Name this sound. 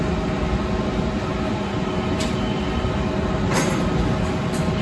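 background hum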